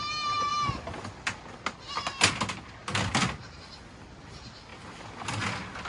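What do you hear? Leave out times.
Wild goats bleating.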